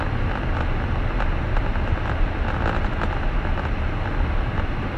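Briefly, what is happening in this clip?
A car driving along: a steady rumble of road and engine noise, heaviest in the low end, with no marked changes.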